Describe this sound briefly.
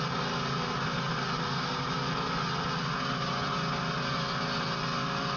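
Pressure washer running steadily: a constant engine hum under the broad hiss of the high-pressure water spray.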